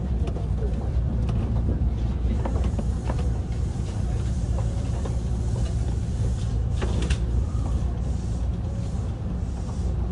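Hankyu 1300 series electric train (Toyo IGBT inverter drive) running between stations: a steady low rumble of wheels and traction motors, with scattered clicks and knocks from the track and a hiss.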